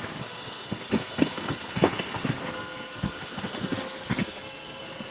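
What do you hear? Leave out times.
Motorcycle riding through traffic, heard from the bike itself.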